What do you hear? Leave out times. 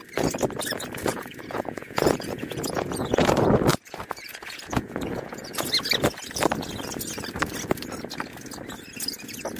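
Wooden toy train track and small toy trains clicking and clattering as they are handled and pushed on a hardwood floor, in irregular small knocks.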